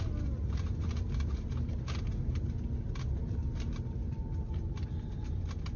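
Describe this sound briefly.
Jet airliner's landing rollout heard from inside the cabin: a heavy steady rumble of wheels and engines that eases gradually as the plane slows on the runway with its ground spoilers raised.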